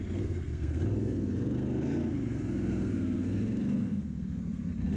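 Can-Am Renegade XMR ATV's V-twin engine revving up and down under throttle while being ridden. Its pitch rises about two seconds in, drops back around four seconds, and climbs again near the end.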